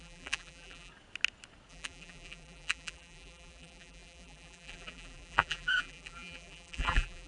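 Pedal go-kart rattling as it rolls: scattered sharp clicks and knocks, a short squeak about five and a half seconds in, and a louder rumbling, knocking stretch near the end.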